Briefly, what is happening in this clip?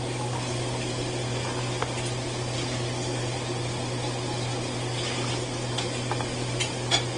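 Pot of black rice in coconut milk boiling steadily over a steady low hum, with occasional light knocks of a wooden spoon against the pot as it is stirred.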